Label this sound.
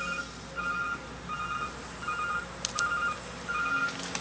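backup alarm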